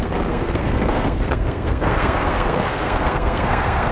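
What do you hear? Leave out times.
Steady, loud wind rushing over the microphone of a camera moving at skiing speed, mixed with the scrape of skis carving on groomed snow.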